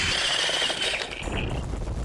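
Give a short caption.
A DeWalt FlexVolt cordless drill turning an ice auger into lake ice.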